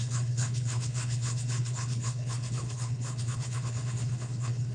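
Graphite pencil shading on drawing paper: quick back-and-forth strokes, about five a second, over a steady low hum.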